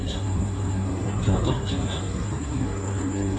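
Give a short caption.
Evening outdoor ambience of birds calling.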